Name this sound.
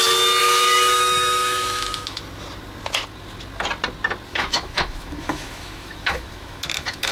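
power tool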